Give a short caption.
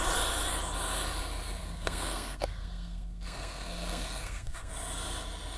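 Slow, heavy breathing in two long breaths over a steady low hum.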